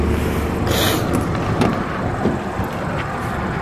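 2011 Hyundai Sonata idling steadily, with two sharp clicks about two seconds in as a rear door is opened.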